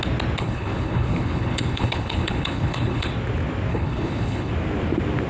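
Quick, sharp taps on the water in an eel burrow to lure the eel out, about six a second, in two short runs: one at the start and one from about one and a half seconds in.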